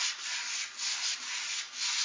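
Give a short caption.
Paintbrush bristles swishing a dark wood stain onto a bare wooden chair frame.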